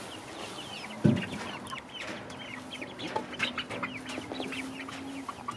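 Young Golden Comet chicks in a galvanized stock-tank brooder peeping in many quick, short, high chirps as they are caught by hand. A brief low thump about one and a half seconds in is the loudest moment.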